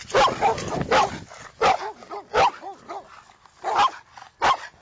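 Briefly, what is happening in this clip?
Dogs barking hostilely at someone across a fence.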